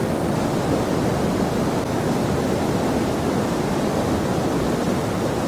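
Steady rush of a rocky stream flowing over boulders.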